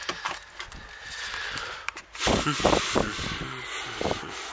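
Things being moved about in a car boot: plastic bags rustling and objects knocking, with handling noise loudest about halfway through.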